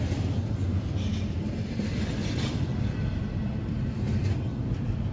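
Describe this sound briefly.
Double-stack intermodal freight train passing close by: a steady low rumble of steel wheels on rail, with irregular clacks and rattles as the container well cars roll past.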